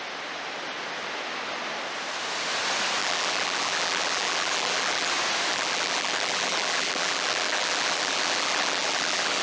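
A small waterfall rushing steadily, growing louder about two and a half seconds in.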